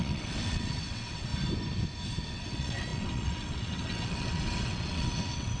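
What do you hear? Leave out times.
Loaded coal hopper cars of a freight train rolling past: a steady heavy rumble of steel wheels on the rails.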